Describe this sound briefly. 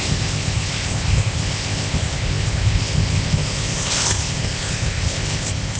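Steady wind noise on the microphone: a low rumble with a constant high hiss above it.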